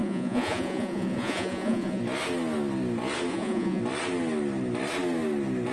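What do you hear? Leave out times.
Race-tuned Yamaha MX-King 150's single-cylinder four-stroke engine revved on the stand: quick throttle blips.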